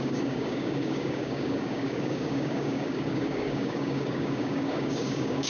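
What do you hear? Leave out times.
Steady low machine hum of the cutting room's air-handling unit.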